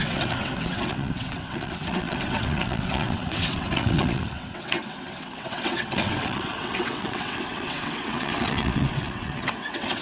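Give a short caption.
Kubota M6040SU tractor's diesel engine running under load while it pulls a disc plough and harrow through dry ground.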